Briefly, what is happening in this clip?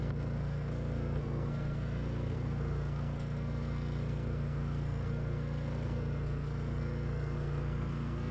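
Zero-turn riding mower's engine running steadily.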